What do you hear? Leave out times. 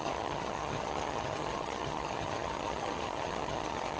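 Steady rushing water, from rain or a stream, with a few soft knocks.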